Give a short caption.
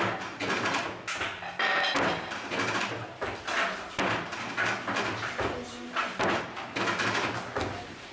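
Feet landing on a 50 cm wooden box during continuous box jumps.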